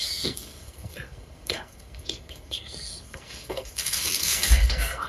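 Close-miked whispering with the crackle and rustle of dry leaves being handled right at the microphone. It grows louder about four to five seconds in, with a low rumble on the mic.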